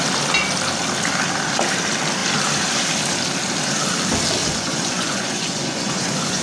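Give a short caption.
Freshly added mutton liver pieces sizzling in hot oil and spices in a saucepan, a steady wet frying hiss, as they are stirred with a wooden spoon. A couple of sharp knocks of the spoon against the pan.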